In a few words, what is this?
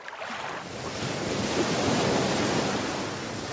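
water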